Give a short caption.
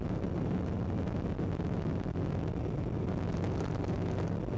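Motorcycle engine running steadily at road speed, heard from the bike itself, under heavy wind rush on the microphone.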